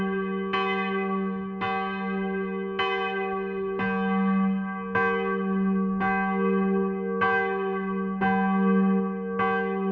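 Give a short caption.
Swinging 580 kg church bell, cast at Midwolda in 1949 with a strike note of G and swung by a crank drive, ringing as its clapper strikes.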